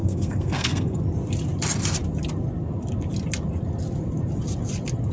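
Paper fast-food packaging rustling and crinkling in a few short bursts as hands take fries from the box, with eating sounds, over a steady low hum in the car cabin.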